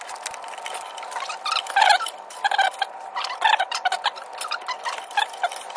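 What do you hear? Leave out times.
New rubber timing belt being worked by hand around the crankshaft, idler and camshaft pulleys of a Citroen TU5JP4 1.6 petrol engine: a scatter of light clicks, squeaks and rubbing, over a faint steady hum.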